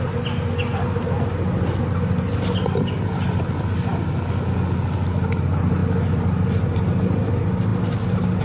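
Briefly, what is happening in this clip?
A flying insect buzzing low and steady, fading in and out, with scattered faint ticks and rustles in dry leaf litter.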